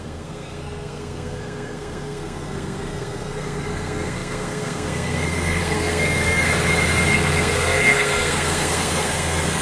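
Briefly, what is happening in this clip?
Wolf WL825 compact wheel loader driving past.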